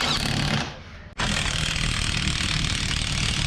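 Cordless power drill spinning a socket: a short burst on an ATV wheel nut, then, from about one and a half seconds in, a longer steady run turning the screw of a scissor jack.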